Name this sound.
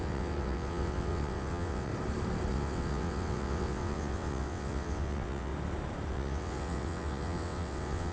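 motorcycle engine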